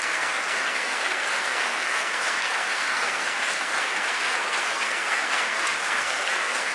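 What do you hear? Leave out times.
Large audience applauding steadily.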